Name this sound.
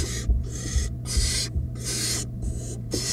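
barn owl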